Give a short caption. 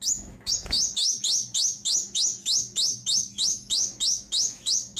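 Young Gouldian finch begging for food.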